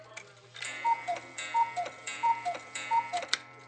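Mechanical cuckoo clock calling four times: four two-note cuckoo calls, a higher note then a lower one, coming about every 0.7 s and each starting with a click. A ringing tone lingers under the calls.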